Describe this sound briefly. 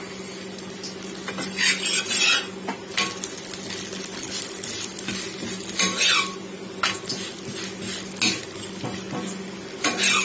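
Flat metal spatula scraping and tapping on an iron tawa as a chapati is pressed and turned, in scattered short strokes over a steady low hum.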